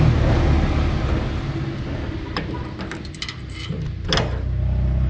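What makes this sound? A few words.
tractor engine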